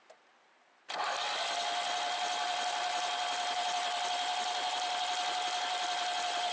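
Electric starter cranking a VAZ 'classic' inline-four engine, a steady whirring whine that starts abruptly about half a second in, while a spark plug is held against the block for a spark test.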